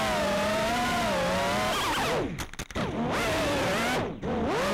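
FPV quadcopter's brushless motors and propellers whining loudly, the pitch sliding up and down with the throttle. About halfway through and again near the end the whine falls in pitch and briefly drops away as the throttle is cut, then climbs back as it is punched again.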